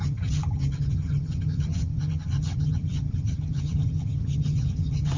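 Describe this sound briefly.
A yellow wooden pencil writing on a workbook page: a run of faint, short scratching strokes as words are written out.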